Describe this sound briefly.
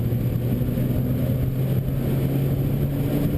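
Nissan GT-R's twin-turbo V6 heard from inside the cabin while driving on a wet track, over a steady rumble of road and tyre noise.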